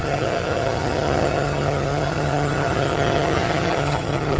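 Suzuki Gixxer 150's single-cylinder engine pulling away and accelerating, its note rising steadily, then changing about four seconds in as it shifts up.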